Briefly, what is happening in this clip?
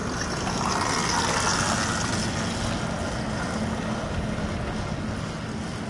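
Zero S electric motorcycle passing close by and riding away.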